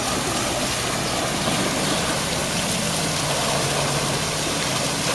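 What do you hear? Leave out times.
Steady running water: a small waterfall trickling down a rock wall into a pool.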